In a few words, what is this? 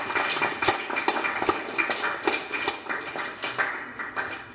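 applause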